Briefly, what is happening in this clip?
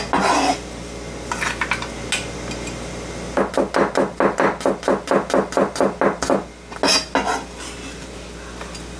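Kitchen knife chopping garlic on a plastic cutting board.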